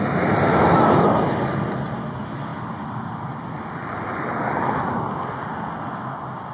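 Two vehicles passing close by on a road: a swell of engine and tyre noise that peaks about half a second in and fades, then a smaller one around four and a half seconds in.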